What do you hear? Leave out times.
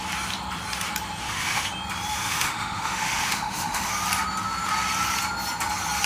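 Toy Airbus A380 plane driving across a tiled floor: its motor and plastic gears whirring with rapid clicking.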